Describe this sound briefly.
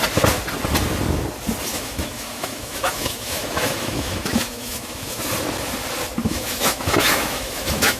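Nylon shell of a down sleeping bag rustling and crinkling as it is handled, with a zipper being pulled.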